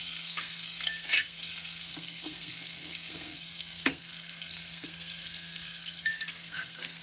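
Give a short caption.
Spice paste frying in hot oil in a wok.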